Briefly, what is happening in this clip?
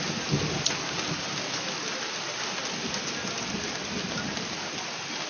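Steady rain falling on garden plant leaves and the ground, an even hiss with scattered drops.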